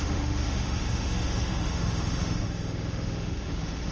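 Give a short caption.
Ducati Monster 900's air-cooled V-twin running under way at moderate revs, the engine note steady but shifting in pitch a few times.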